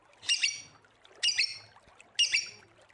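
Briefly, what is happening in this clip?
Lovebird ngekek.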